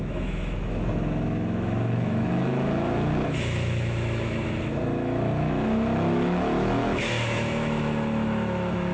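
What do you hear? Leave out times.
Turbocharged Harley-Davidson V-Rod's 1250 cc Revolution V-twin running hard on a dyno, its revs rising and falling as road speed changes.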